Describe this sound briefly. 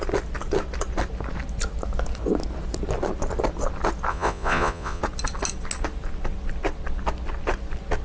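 Close-miked chewing and wet mouth sounds of someone eating ramen soup with rice from a wooden spoon, a dense run of small clicks throughout.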